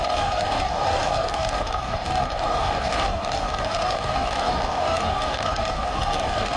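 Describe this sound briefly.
Steady rush of wind over a bike-mounted camera's microphone while riding a road bike, a constant rumbling hiss.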